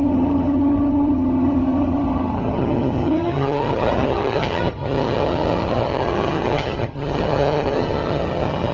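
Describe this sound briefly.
Turbocharged VW VR6 engine heard from inside the car, cruising steadily.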